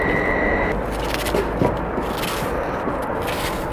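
Onion being sliced by hand with a kitchen knife, a few soft cuts and scrapes over steady outdoor background noise. A steady high-pitched tone stops abruptly about half a second in.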